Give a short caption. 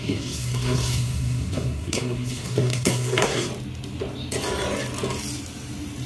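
A metal spoon stirs vermicelli in sugared water in an aluminium kadhai, with faint, irregular clicks and scrapes of the spoon against the pan. A low steady hum runs underneath.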